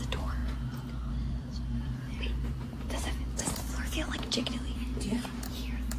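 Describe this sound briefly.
People whispering, with hissy breathy syllables, over a steady low hum.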